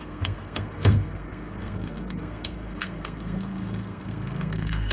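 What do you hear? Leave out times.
Handling clatter from an opened LCD monitor being taken apart: scattered clicks and taps on its sheet-metal chassis and frame.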